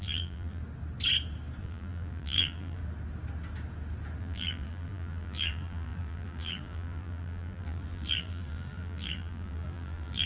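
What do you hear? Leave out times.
A steady high-pitched insect drone, like crickets or cicadas.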